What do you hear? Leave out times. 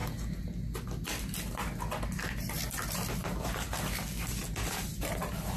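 A Diamond Art Club kit box being handled and opened by hand: cardboard and plastic wrapping rustle, with irregular light taps and knocks as the contents are slid out and set down on the table, over a low steady hum.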